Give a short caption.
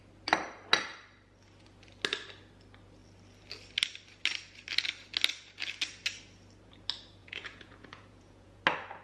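A spoon scooping Greek yogurt and clinking against a glass mixing bowl: irregular clusters of sharp taps and clinks.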